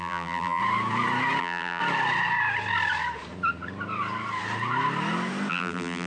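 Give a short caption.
Subaru Impreza wagon rally car sliding on tarmac.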